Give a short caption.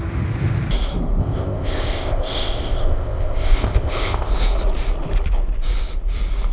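Wind buffeting the microphone of a camera riding on a moving bicycle: a loud, churning low rumble.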